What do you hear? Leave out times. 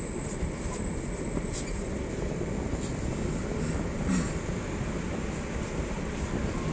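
Coupled PCC trams heard from the driver's cab, moving off and running along the track with a steady low rumble.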